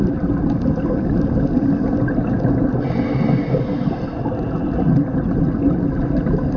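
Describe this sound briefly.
Underwater sound of a scuba diver breathing.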